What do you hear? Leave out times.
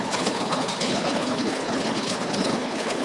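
5-inch gauge miniature Krauss steam locomotive running with its train, a steady rushing noise with wheels clicking over the rail joints.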